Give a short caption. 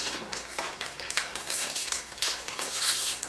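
Plastic snack-bag wrapper crinkling in irregular, crackly rustles as hands pull and twist at its sealed top; the bag resists and does not tear open.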